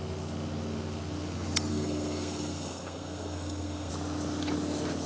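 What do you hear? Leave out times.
A steady low engine-like drone holding several even tones.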